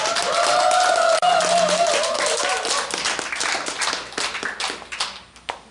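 A group clapping, with a voice holding a last sung note with vibrato for about the first three seconds; then the clapping thins out and dies away.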